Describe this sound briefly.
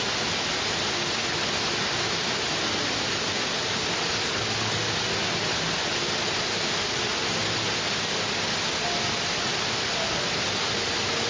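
Mountain stream rushing.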